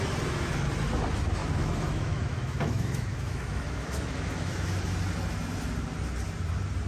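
Steady low background rumble, with one sharp knock about two and a half seconds in.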